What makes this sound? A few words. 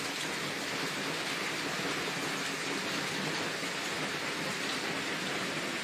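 hailstorm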